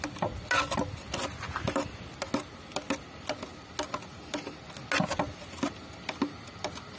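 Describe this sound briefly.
Thick eggplant-and-grain mash being stirred and beaten in an aluminium pot.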